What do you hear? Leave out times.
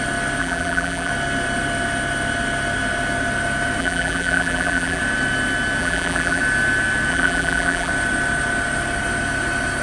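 Helicopter noise heard from aboard the helicopter: a steady drone with a high whine held over it.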